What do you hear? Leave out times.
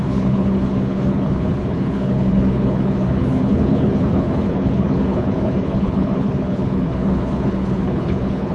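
Interior running noise of a Tokyo Metro 9000 series subway car under way: a steady low hum over a continuous rumble of wheels on rail.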